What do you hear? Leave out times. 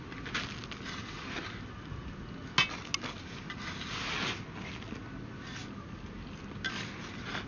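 Gloved hands working soil in a steel planter made from a gas bottle: scattered light clicks, taps and scrapes against the metal.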